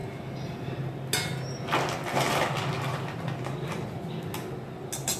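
Metal kitchen utensils knocking, a wire-mesh frying strainer against an iron kadai: one sharp knock about a second in, a rustling hiss for about a second after that, and two quick clinks near the end, over a faint steady hum.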